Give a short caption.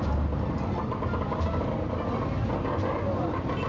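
Steady street-traffic noise with motorcycle engines running close by, heard from within the traffic, with wind repeatedly buffeting the microphone in deep thumps.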